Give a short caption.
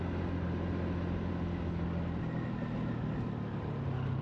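Honda Navi's small single-cylinder four-stroke engine running steadily while riding, with road and wind noise.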